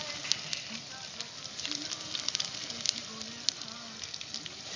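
Sliced onions and green chillies sizzling in a pot over a wood fire, a steady hiss with many scattered sharp pops and crackles.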